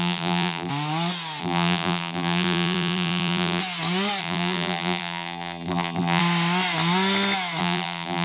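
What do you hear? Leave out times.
Husqvarna 288 XP two-stroke chainsaw cutting rubberwood logs.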